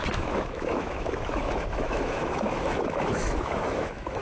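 Legs kicking from a float tube, splashing and churning the surface of shallow, weed-choked water (elodea, coontail, milfoil) as the kicker pushes over the top of the weeds. It is a continuous run of splashes.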